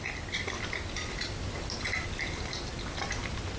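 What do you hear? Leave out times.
A metal fork clinking and scraping on a plate as pork loin is cut and eaten: many short, light clinks at irregular intervals over a faint low hum.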